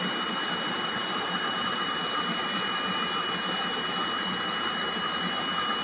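Vibratory stress relief exciter, an eccentric-weight motor driving a metal workpiece, running steadily just under 4,900 rpm: a constant mechanical rush with thin steady high whine tones. Its speed is being raised slowly towards the workpiece's resonance peak.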